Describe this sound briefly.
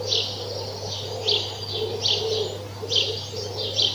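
Dawn chorus of garden birds.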